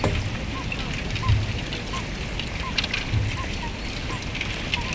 berlin, grunewald: havelufer - the city, the country & me: alongside havel river
colliding ice sheets at the riverside of the havel river
the city, the country & me: march 24, 2013
Deutschland, European Union